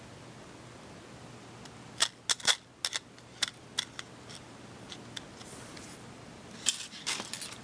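A carded pack of small metal jewelry charms handled over a cutting mat: a quick string of sharp clicks and taps from about two seconds in, and a few more near the end.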